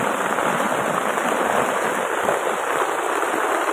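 Heavy rain falling steadily on a tarp shelter and the soaked forest floor: a dense, even hiss with no letup.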